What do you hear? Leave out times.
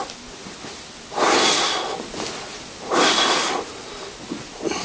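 A man breathing out hard in time with push-ups.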